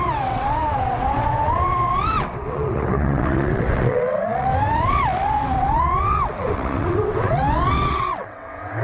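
Brushless motors of a 5-inch FPV freestyle quadcopter (T-Motor Blackbird V2, 1950 kv, with 5143 three-blade props) whining, the pitch swooping up and down with each throttle change, over a rough wind-like rush. Several times the whine drops as the throttle is cut, most deeply near the end, then climbs back.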